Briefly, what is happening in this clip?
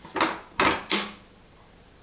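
PetPorte smart cat flap clicking and knocking as a cat pushes out through it: a string of sharp plastic clicks.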